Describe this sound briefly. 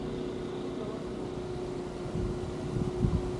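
A steady mechanical hum, one held tone, over a low rumble.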